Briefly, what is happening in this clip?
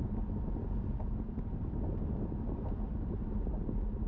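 Steady road and engine noise of a car being driven, heard from inside the cabin: a continuous low rumble with a faint steady hum.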